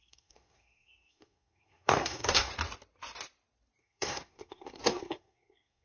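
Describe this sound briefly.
Metal RC tank track links clinking and rattling as they are handled: scattered light clicks.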